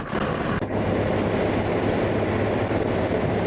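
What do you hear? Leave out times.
Road and wind noise of a moving minibus heard from inside, with a low engine hum underneath.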